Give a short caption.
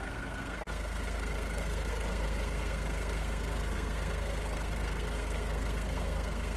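A vehicle engine idling steadily with a low hum.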